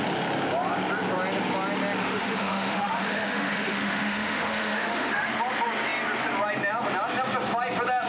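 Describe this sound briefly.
A pack of hobby stock race cars running laps on a dirt oval, their engines sounding together in a loud, continuous drone, with voices mixed in.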